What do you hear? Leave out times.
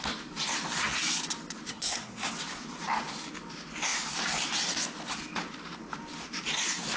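Pages of a paperback book being turned one after another.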